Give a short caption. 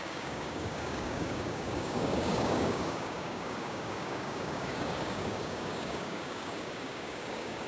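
Small surf breaking and washing up a sandy beach: a steady wash of water.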